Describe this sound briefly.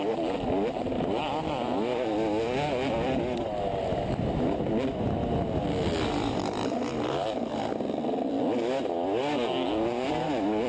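Motocross bike engine at race pace, its pitch climbing and dropping again and again as the throttle is worked and gears change through turns and straights.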